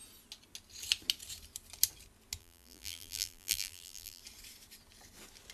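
Light, irregular metal clicks and scrapes as a flat steel key is handled and slid into the keyway of an opened lever padlock.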